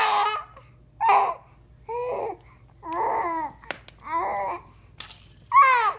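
Baby babbling and cooing: about seven short, high-pitched vocal sounds with sliding pitch, separated by brief pauses.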